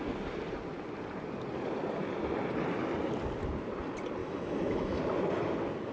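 Sea water lapping and sloshing against a fishing kayak's hull, with some wind on the microphone. A single sharp click sounds near the end.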